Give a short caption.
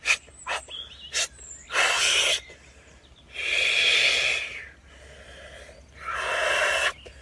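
A man voicing 'light language'.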